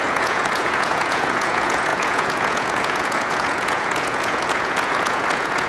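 A large crowd applauding steadily, with many sharp individual claps close by.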